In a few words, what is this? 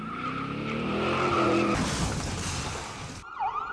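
siren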